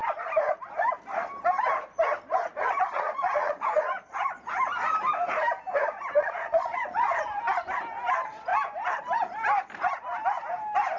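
Many huskies barking and yipping at once in a continuous din, excited and eager to go while being hooked up to run.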